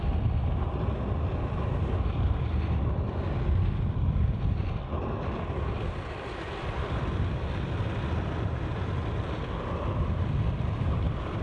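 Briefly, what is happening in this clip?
Urethane skateboard wheels rolling fast over asphalt, a steady rumbling hiss, mixed with wind buffeting the microphone at speed.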